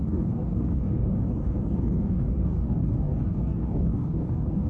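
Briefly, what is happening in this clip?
Jet airliner moving on the ground, heard inside the cabin: a loud, steady low rumble of engines and wheels on the runway that does not rise or fall.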